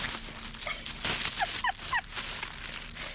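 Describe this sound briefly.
Thin plastic bag crinkling and rustling as a dusky leaf monkey tugs at it, with several short high squeaks, some rising in pitch.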